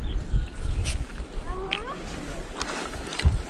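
A short animal call about one and a half seconds in, a few quick gliding notes, over a low rumble.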